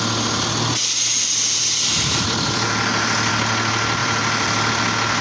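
Automated side-loading garbage truck's diesel engine idling steadily. About half a second in, a burst of air-brake hiss lasts about a second and a half as the truck stands at the curb.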